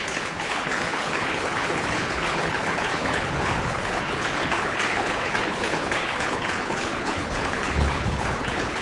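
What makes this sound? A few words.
applause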